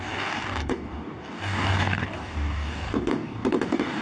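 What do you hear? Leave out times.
Aerial fireworks going off: single sharp bangs of shells bursting.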